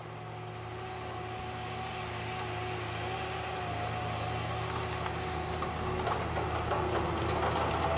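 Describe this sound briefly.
Log loader and slasher saw running.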